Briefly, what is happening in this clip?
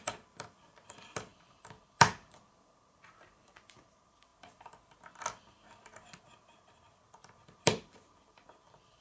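K'nex plastic connectors and rods clicking and snapping together as pieces are pressed on by hand: a scattering of sharp clicks.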